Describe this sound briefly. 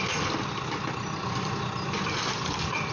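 John Deere 6115M tractor's diesel engine running steadily as it works a timber crane loading logs onto a forestry trailer.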